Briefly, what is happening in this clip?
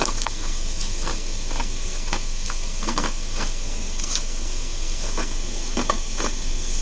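Steady low hum with scattered light clicks, taps and rustles of gloved hands handling paper towels and tattoo equipment.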